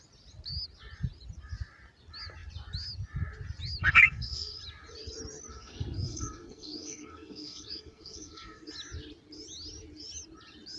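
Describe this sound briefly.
Bulbul nestlings begging at the nest.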